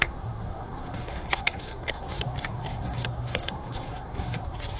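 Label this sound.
handling noise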